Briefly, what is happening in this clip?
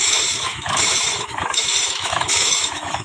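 Steel mould of a spun (hume) concrete pipe machine turning on its drive rollers: a continuous, fast, evenly repeating metal clatter over a running rumble. The spinning packs the concrete against the mould wall.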